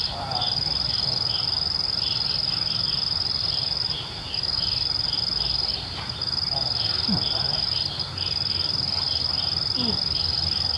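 Insects trilling in a steady high-pitched chorus that breaks off briefly a few times, with a faint pulsing trill just beneath it.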